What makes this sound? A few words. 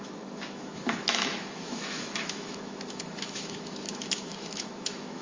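paper handling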